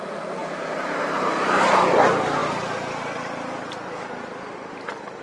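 A vehicle passing by, its noise swelling to a peak about two seconds in and then slowly fading away.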